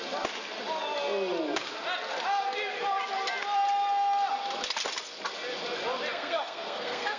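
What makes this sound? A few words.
armour impacts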